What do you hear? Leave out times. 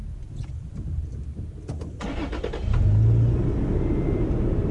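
Toyota FJ Cruiser's V6 engine running and its tyres rolling over a snowy trail, heard from a camera on the outside of the driver's door.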